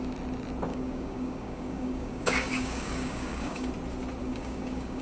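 City bus idling, heard from inside the cabin: a steady engine hum with a steady whine. About two and a half seconds in there is one short, sharp hiss of compressed air from the bus's pneumatic system.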